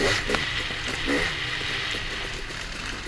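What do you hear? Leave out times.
Dirt bike engine revving hard and easing off, over and over, its pitch climbing in several long pulls and dropping back in between, with clattering underneath.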